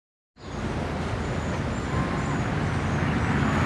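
A moment of silence, then steady outdoor background noise picked up by the course microphone: a low rumble and hiss with a few faint, thin high tones over it.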